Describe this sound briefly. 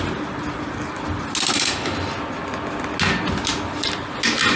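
Ratchet wrench clicking in short, irregular runs as bolts are tightened and torqued down over a gasket on a Kohler Magnum 18 engine being reassembled.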